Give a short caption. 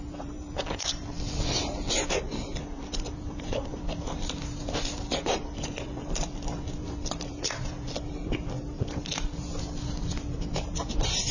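Close-miked eating of a soft cream-filled sponge bun: bites, wet chewing, lip smacks and mouth clicks, over a faint steady hum.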